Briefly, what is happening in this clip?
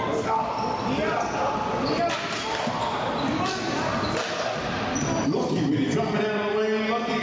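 Basketball bouncing on a gym floor amid players' and onlookers' voices, echoing in a large hall.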